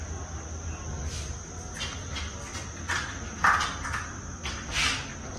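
A cat pawing and scrabbling at the foot of a door and a rubber doormat, trying to get at a small creature hiding under the door: a few short, faint scuffs and taps, the loudest about three and a half seconds in, over a steady low hum.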